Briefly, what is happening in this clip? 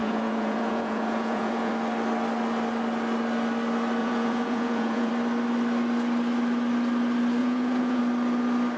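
Honda CR-X EE8's 1.6-litre DOHC VTEC four-cylinder engine heard from inside the cabin under hard track driving.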